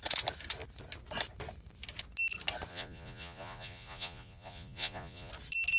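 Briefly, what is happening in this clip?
Torque wrench ratcheting on the flywheel bolts.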